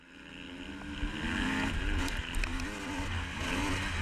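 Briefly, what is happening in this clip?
Honda CR 250 two-stroke motocross bike revving hard under full throttle as it races among other dirt bikes, heard up close from on the bike.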